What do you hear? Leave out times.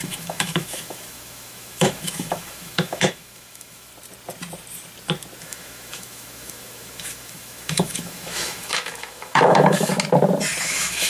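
A steel screwdriver prying a plastic fan blade off its motor shaft: scattered clicks and knocks of metal against plastic.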